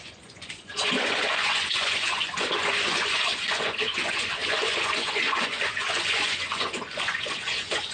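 Clothes being hand-washed in a plastic basin of water: wet cloth rubbed and wrung, with water sloshing, splashing and dripping back into the tub. It starts about a second in and goes on steadily.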